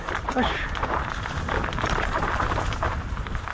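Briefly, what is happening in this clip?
Mountain bike rolling fast down a rough dirt and leaf-covered singletrack.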